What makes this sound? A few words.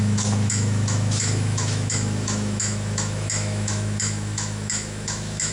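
flasher relay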